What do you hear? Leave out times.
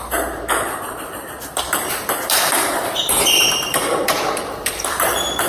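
Table tennis balls ticking against tables and bats in a rapid, irregular run of sharp clicks, with a few short high squeaks mixed in.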